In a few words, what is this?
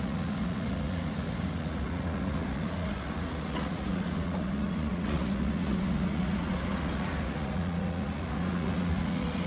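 excavator engine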